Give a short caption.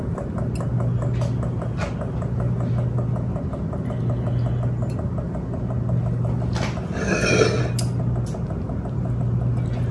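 A spatula spreading soft cheesecake filling in a glass trifle bowl.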